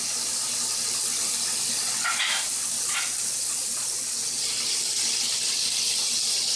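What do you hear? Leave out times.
Chicken pieces deep-frying in a pot of hot oil.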